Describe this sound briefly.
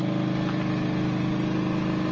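Portable gasoline generator engine running at a steady speed with an even hum, supplying power for heating.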